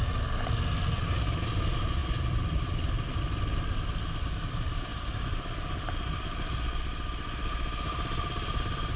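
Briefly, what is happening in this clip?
Motorcycle engine running while riding.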